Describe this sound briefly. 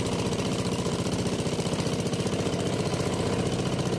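Small engine of a motorized outrigger boat running under way.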